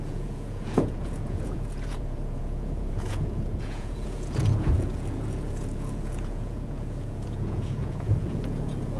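Boat engine running steadily at low speed under wind and water noise, with a few brief knocks.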